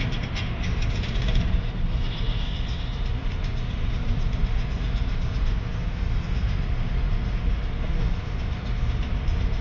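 Steady low rumble of tyre and road noise heard inside the cabin of a moving car.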